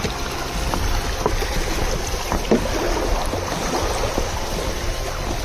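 Footsteps on a footbridge: a few sharp knocks with a short ring, the loudest about two and a half seconds in, over a low steady rumble.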